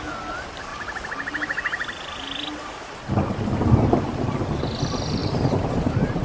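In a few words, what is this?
thunder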